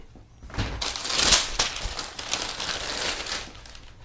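Tissue paper crinkling and rustling as a sneaker is pulled out of its shoebox, a dense crackle from about a second in until near the end.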